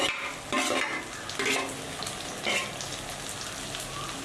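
Potatoes and onions frying in hot oil in a pan, sizzling, while a spatula stirs and scrapes against the pan in several separate strokes.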